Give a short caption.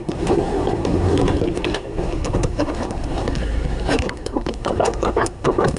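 Scissors snipping and scraping through packing tape and plastic film along the edge of a cardboard box.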